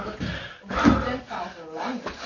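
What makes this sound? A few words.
jump landing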